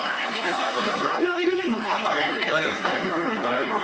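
Speech only: several voices talking over one another.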